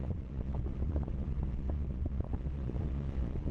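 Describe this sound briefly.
Steady low in-cabin road rumble of a car driving on a snow-packed road, tyres and engine, with frequent small clicks and crackles.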